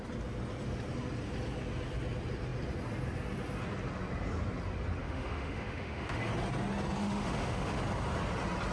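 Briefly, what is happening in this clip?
City street ambience.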